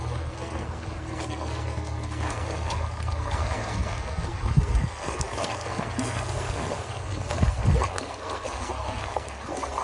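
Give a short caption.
Small lake waves lapping and splashing against shoreline rocks, with gusts of wind buffeting the microphone now and then.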